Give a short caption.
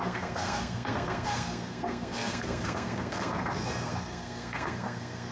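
Go Fast pallet board line with a tilt hoist feeding a 2NXP double head notcher, running with a steady machine hum.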